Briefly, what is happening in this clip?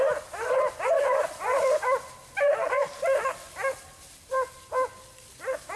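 A pack of rabbit hounds baying in quick, overlapping yelps while running a rabbit's trail.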